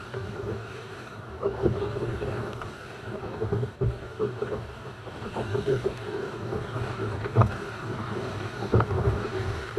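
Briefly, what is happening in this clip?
Water rushing and spraying past the hull of an RS700 skiff planing fast, with wind buffeting the boat-mounted camera's microphone. The hull slaps over the chop in irregular knocks, and a steady hum runs beneath it all.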